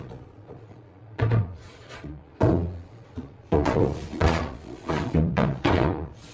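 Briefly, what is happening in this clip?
A painted plywood panel being set down and shifted on aluminium support profiles as it is tried for fit.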